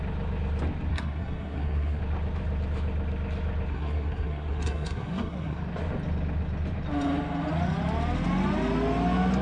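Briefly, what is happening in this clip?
Mahindra 1626 compact tractor's three-cylinder diesel engine idling with a few light knocks.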